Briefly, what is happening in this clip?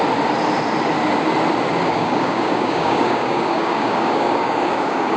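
São Paulo Metro Line 1 train pulling out of an underground station.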